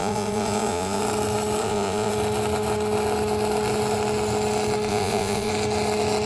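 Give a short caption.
Wire-feed (MIG) welding arc, a continuous crackling hiss with a steady hum beneath it, as a stay bolt is welded to the plate.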